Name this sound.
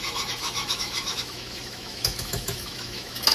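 whisk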